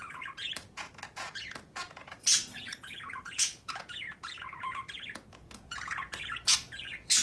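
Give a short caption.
Male budgerigar warbling and chattering to its own mirror reflection: a steady soft chatter broken by a handful of loud, sharp chirps.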